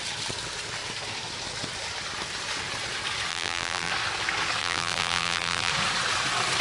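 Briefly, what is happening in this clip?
Water trickling and splashing through a garden pond's rocky stream and over a small stone-wall waterfall into the pond.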